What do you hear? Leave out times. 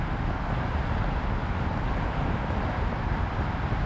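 Steady road noise of a car driving at an even speed: a low rumble of tyres and engine with a hiss of wind and road above it, unchanging throughout.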